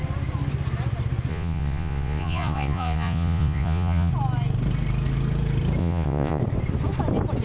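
Motor scooter engine running steadily as it pulls a loaded passenger sidecar, with voices over it and a couple of knocks near the end.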